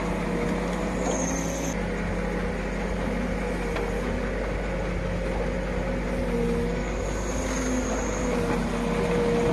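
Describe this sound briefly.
Case backhoe loader's diesel engine running steadily as the boom and bucket swing and dig, with a wavering whine and high-pitched squeals that come and go.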